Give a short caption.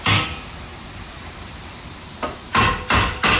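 Hammer striking metal at a car's rear brake assembly: a single blow.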